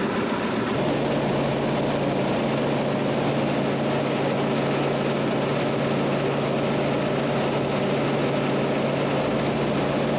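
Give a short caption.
Hitachi Zaxis 280 excavator's diesel engine running steadily, heard close to its radiator; its low hum shifts pitch a few times.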